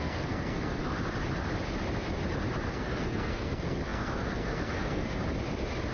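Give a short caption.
Steady road and wind noise of a vehicle travelling at highway speed.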